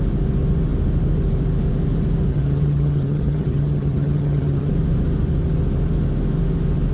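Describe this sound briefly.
Helicopter in steady flight: the even drone of its rotor and engine, with a constant low hum that does not change.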